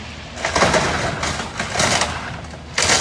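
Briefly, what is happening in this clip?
Old wooden mill building cracking and crashing as an excavator tears into it, with three sudden bursts of splintering timber and falling debris.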